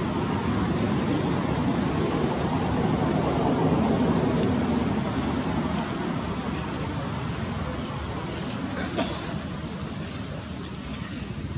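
Steady high-pitched insect chorus, with a few short rising chirps every two seconds or so.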